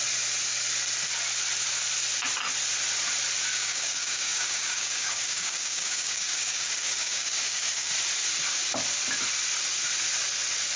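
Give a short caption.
Food sizzling steadily in a hot oiled nonstick frying pan as chopped aromatics and bread crumbs are stir-fried, with a few sharp taps of the wooden spatula and chopsticks against the pan.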